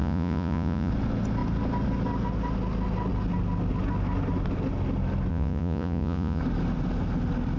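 Motorcycle engine running steadily at cruising speed while riding, with a low even hum and road and wind noise.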